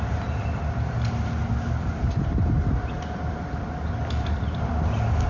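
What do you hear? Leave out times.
Outdoor background.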